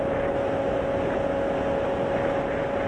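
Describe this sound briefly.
Electric motor and propeller of a small FPV plane running at steady throttle: a constant hum with slight dips in pitch, over wind rush on the onboard camera's microphone.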